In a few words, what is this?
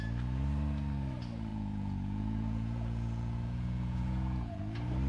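UTV engine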